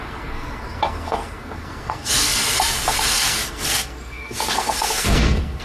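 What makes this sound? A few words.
aerosol spray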